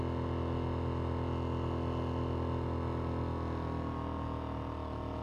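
Mariner 3.5 hp four-stroke outboard, a single-cylinder petrol engine, running steadily at wide-open throttle and driving a small inflatable. About four seconds in, its note falls slightly and gets a little quieter as it is throttled back.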